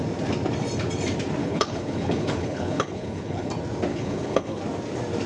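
A butcher's knife cutting beef on a wooden log chopping block, with a few sharp, irregular knocks as the blade strikes the wood, over steady background noise.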